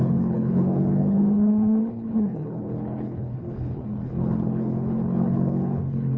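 Toyota GT86's 2.0-litre flat-four engine heard from inside the cabin, pulling hard with the revs climbing for about two seconds, then dropping sharply and climbing again to a steadier pitch.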